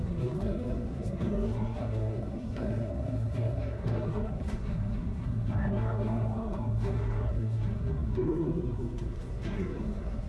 Köln, Maastrichter Str., backyard balcony - summer evening ambience
neigbour's practising guitar, people on the balconies, swifts
(Sony PCM D50, DPA4060)